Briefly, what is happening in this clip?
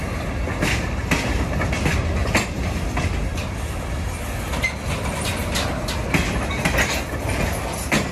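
Freight cars rolling past close by.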